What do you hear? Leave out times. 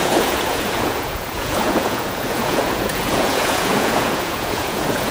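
Wind and small river waves lapping at the shore.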